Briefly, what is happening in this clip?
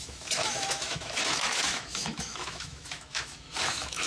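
Crinkling and rustling of a paper bag being handled, with sharp clicks and a few short vocal sounds.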